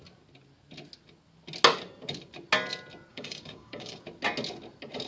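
Socket ratchet clicking in short spurts while tightening nylock nuts, with a sharp metallic knock about one and a half seconds in.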